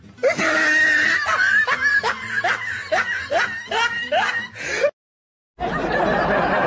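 Laughter: a run of short rising 'ha' pulses, about two a second, that breaks off abruptly a little over four and a half seconds in. After a moment of silence a denser, noisier stretch of laughter follows.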